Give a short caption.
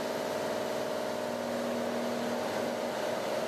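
Vortex D1 cook, quench and chill system for pasta running with a steady mechanical drone.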